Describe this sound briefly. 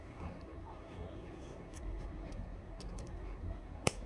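Small plastic doll-furniture toys handled by hand.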